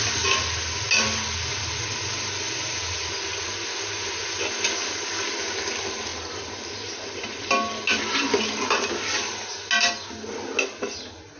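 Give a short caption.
Chicken pieces sizzling in ghee in a large metal cooking pot while a steel ladle stirs them.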